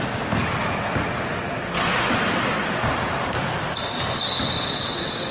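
Basketball being dribbled on a hard court, a run of repeated thuds, with sneakers squeaking on the floor in several long high squeals from about three and a half seconds in.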